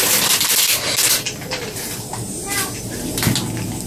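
Crinkling of a plastic bag of mini marshmallows as it is torn open and handled, in short bursts, the loudest in the first second or so and another shortly before the end.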